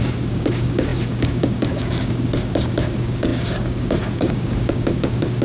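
Stylus writing on a pen tablet as a formula is handwritten: a string of faint, irregular clicks and taps, a few a second, over a steady low hum.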